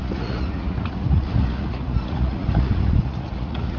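Wind buffeting the microphone: a low, uneven rumble with no steady engine note, and a brief click right at the start.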